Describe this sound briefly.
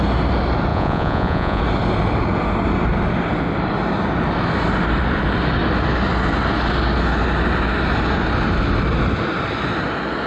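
Boeing 767-300F freighter's jet engines running during pushback: a steady, loud rush with a high whine.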